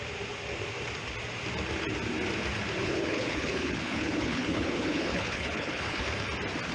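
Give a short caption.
OO gauge model Pendolino running along the track: the rumble of wheels on the rails with the hum of its motor.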